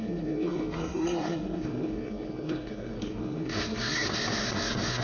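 A power drill drives a screw into the side of a wooden shutter frame. About four seconds in, the motor whine rises as it spins up and then holds steady, with a quick run of clicks through it.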